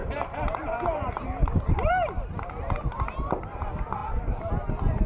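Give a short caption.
Several young voices shouting and chattering over each other, high-pitched and overlapping, with a low irregular rumble underneath.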